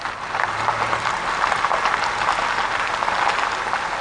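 Vehicle tyres rolling over a gravel road, a steady crunching with many small irregular pops and crackles of stones.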